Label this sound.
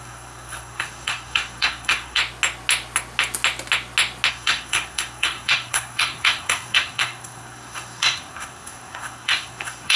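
stone abrader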